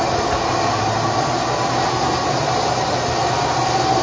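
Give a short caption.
Mechanical milking machine running: a steady drone and hiss from its vacuum system, unchanging throughout.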